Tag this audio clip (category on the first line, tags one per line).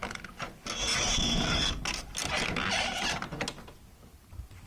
Sound effects > Objects / House appliances
Squeak
Creek
hindge
door
Wooden